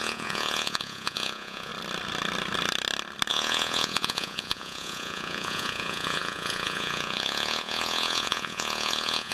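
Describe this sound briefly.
Small riding-mower engine of a Case garden tractor running close up, rising and falling in speed, with other mower engines around it. Frequent sharp knocks and clatters from the machine running over rough dirt.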